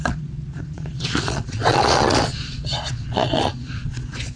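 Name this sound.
slime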